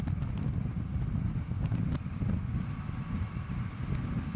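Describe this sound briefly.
Wind buffeting the microphone of a camera on a bicycle descending a mountain road at speed: a loud, steady low rumble, with scattered light clicks from the road surface.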